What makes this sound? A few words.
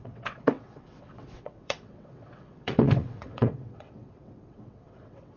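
handling noise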